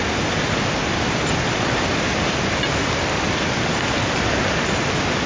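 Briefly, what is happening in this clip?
A pan of seafood in sauce cooking over a wood fire, a steady hiss, with a thin, high, unbroken tone above it. A few faint clicks come from a wooden spatula stirring in the pan.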